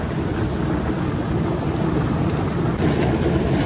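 Shallow rocky stream trickling steadily over stones.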